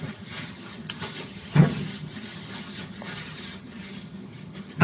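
A baby's plastic spoon scraping and tapping in a metal-lined feeding bowl, with one sharp knock about two seconds in and another louder knock just before the end.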